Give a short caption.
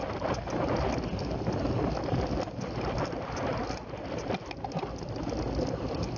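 Cyclocross bike being ridden over rough dirt and grass: continuous tyre and rattle noise from the bike jolting over bumps, with irregular low thumps from wind and knocks on the on-board microphone.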